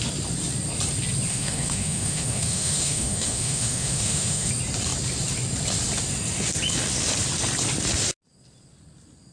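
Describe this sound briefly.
Bali cow grazing in tall grass: scattered short snaps and rustles of grass being torn off, over a steady high hiss.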